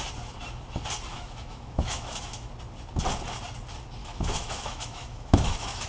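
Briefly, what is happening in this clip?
People bouncing on a trampoline.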